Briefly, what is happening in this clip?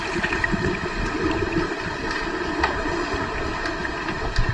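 Underwater pool ambience heard through a camera's waterproof housing: a steady, muffled hum of many fixed tones over a hiss. Faint scattered clicks and knocks come through it.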